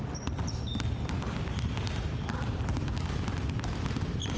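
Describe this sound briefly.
Several basketballs being dribbled at once on a wooden gym floor, a dense, continuous patter of overlapping bounces, with a few brief high squeaks.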